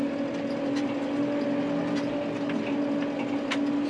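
Case 115 C tractor's diesel engine running steadily under load, driving a solid-manure spreader through the PTO, with a constant low drone. Scattered sharp knocks ring out over it, a loud one about three and a half seconds in.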